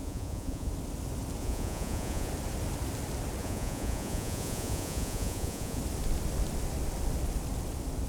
Tempelhofer Feld, Berlin - wind in birch tree
late summer afternoon ambience under a birch tree
(SD702, S502 ORTF)